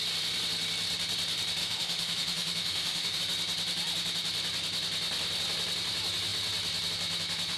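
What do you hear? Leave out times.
Nitro Funny Car's supercharged nitromethane-burning V8 running steadily and very loud during a pit warm-up.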